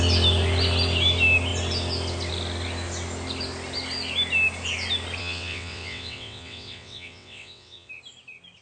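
Small birds chirping and calling over a low steady hum, the whole sound fading out steadily until it is gone at the end.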